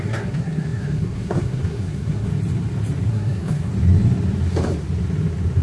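Steady low mechanical rumble, with a few sharp light clicks and taps scattered through it as a cat paws at a wire pen and a plastic ball-track toy.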